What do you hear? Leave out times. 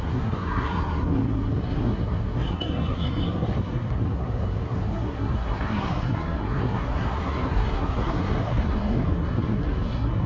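Steady road and traffic noise from a car driving on a busy city highway, a continuous low rumble, with a few faint, short high beeps now and then.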